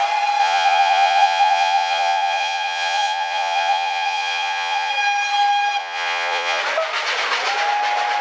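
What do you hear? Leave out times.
Whistles of several steam locomotives blowing at once in a long, overlapping chord, individual whistles joining and dropping out so the chord keeps shifting in pitch.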